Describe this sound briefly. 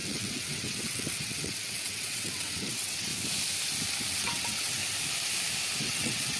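Raw banana pieces, small shrimp and tomato frying in oil in an aluminium kadai, a steady sizzle and hiss with faint crackle.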